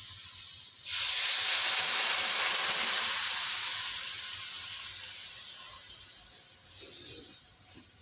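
Hot masala sizzling in an aluminium kadai, then a loud hissing sizzle of steam as water is poured into the hot pan about a second in. The hiss slowly fades over the following seconds.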